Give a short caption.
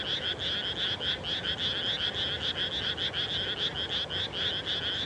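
A dense chorus of many frogs calling at once from a flooded, newly planted rice paddy: rapid pulsing calls overlapping into a steady, unbroken din.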